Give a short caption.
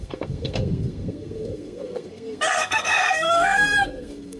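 White roosters crowing: several long crows, one after another, with softer chicken calls between them.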